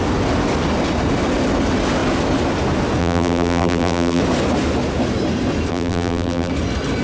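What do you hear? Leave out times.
Freight train of autorack cars rolling past close by: a loud, steady rumble and rattle of steel wheels on the rails.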